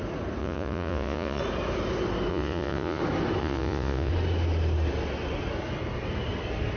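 City street traffic noise, with a deep rumble that builds and is loudest about four and a half seconds in, then drops away quickly.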